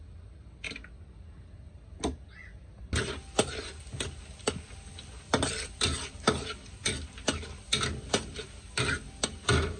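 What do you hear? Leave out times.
Chopped garlic frying in oil in a metal wok, with a low sizzle and scattered pops.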